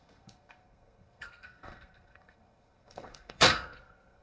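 Kittens playing on cat furniture and toys: scattered light taps and knocks, then one loud sharp knock about three and a half seconds in with a brief ringing after it.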